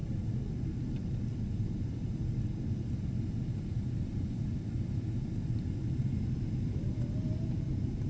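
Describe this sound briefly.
Boeing 777-300 heard from inside the cabin in flight: a steady, deep rumble of engines and airflow.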